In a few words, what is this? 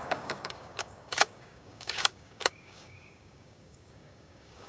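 rifle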